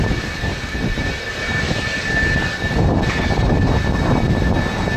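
Twin J79 turbojet engines of an F-4EJ Kai Phantom II taxiing: a steady high whine over an uneven low rumble that swells about three seconds in.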